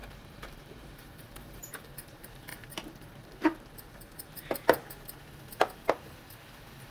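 A metal spatula stirring and pressing a wet potato and meat mixture in a frying pan, with scattered knocks and scrapes of the spatula against the pan. The loudest is a run of about five sharp knocks in the second half.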